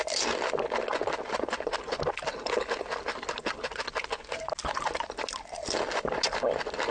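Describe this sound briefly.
Close-miked eating of pani puri: crisp puri shells crunching and cracking, with wet chewing and slurps of the spiced water, in a rapid run of crackly clicks, sped up to double speed.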